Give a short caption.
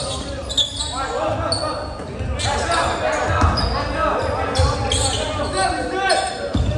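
Basketball game sounds in a large gym: a basketball bouncing on the hardwood court among indistinct voices of players and spectators.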